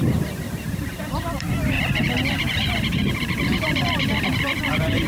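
Upland geese calling: a rapid run of high, repeated notes starts about two seconds in and carries on to the end, over a low rumbling background, with a single sharp click just before the calls begin.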